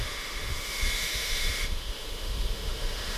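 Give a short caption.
Electric grinder running with a steady motor whine, its wheel scrubbing against a metal part to strip it down.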